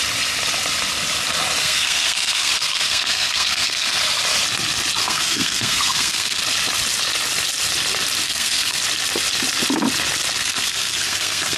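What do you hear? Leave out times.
Tilapia pieces frying in hot oil in a pan, a steady sizzle that swells and eases, with a spatula turning the fish now and then.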